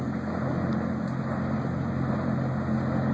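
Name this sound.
boat engine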